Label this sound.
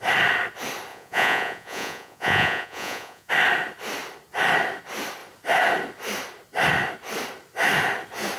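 breathing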